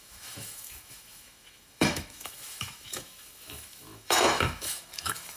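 Enamel pot and lid being handled at the table: two loud clanks with a short ring, about two seconds in and again past four seconds, with lighter clinks between.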